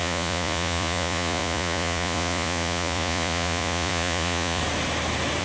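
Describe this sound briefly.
Sawmill band saw and its drive running with a steady low drone.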